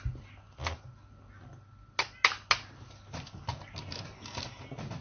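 Sharp clicks and taps of a fork and shellfish against a plate while eating, with three loud clicks in quick succession about two seconds in.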